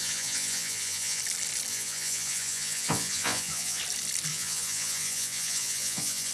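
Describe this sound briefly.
Bathtub faucet running steadily, the stream splashing into the tub and the water draining freely through the newly installed drain stopper, flowing down just like it should.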